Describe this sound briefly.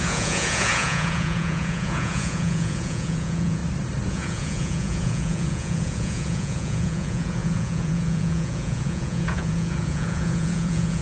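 Hissing that swells in several bursts, like escaping compressed air, over a steady low machine hum.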